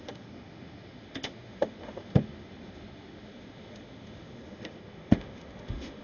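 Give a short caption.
A shovel striking stony earth: scattered knocks and thuds.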